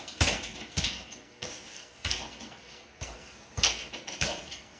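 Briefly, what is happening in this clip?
Boxing gloves striking a sideways-mounted double-end bag in quick flurries of punches, with short pauses between the flurries.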